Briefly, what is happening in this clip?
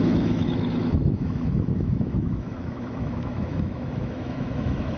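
Vintage cars passing slowly one after another, engines running with road and tyre noise.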